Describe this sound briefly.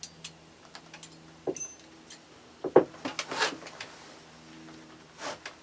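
Scattered small metallic clicks and a few light knocks from a rifle's bolt assembly being handled and taken apart.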